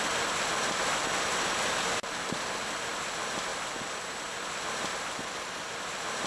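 Heavy rain falling, a steady dense hiss that drops abruptly to a slightly lower level about two seconds in.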